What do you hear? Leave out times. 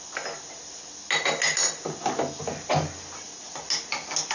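Hand file rasping across a small metal part clamped in a milling-machine vise.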